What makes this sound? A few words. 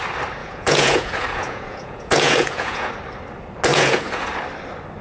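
rifle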